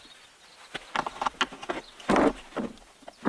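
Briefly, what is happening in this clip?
Hand tools being picked up, worked and set down on a wooden workbench.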